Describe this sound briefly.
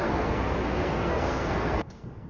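Outdoor city street ambience.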